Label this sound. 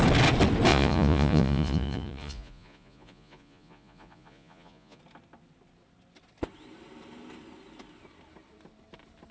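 car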